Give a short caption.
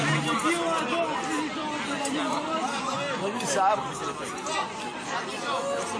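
Overlapping chatter of several people talking at once in the street, with no single voice clear.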